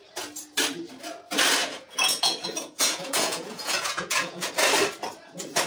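Metal kitchen utensils — plates, pots and cutlery — clattering and clanking against each other as they are handled and stacked for washing, in quick irregular knocks that start about half a second in.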